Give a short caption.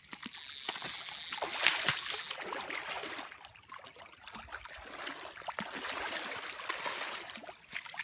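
Water splashing and sloshing at the river's edge as a large hooked catfish thrashes while being reeled in to land.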